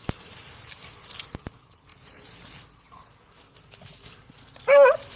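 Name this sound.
dog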